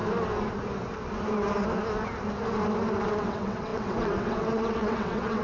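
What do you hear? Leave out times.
Honeybees buzzing at the hive entrance as foragers fly in and out.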